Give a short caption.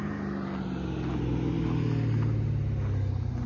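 A car driving past on the street.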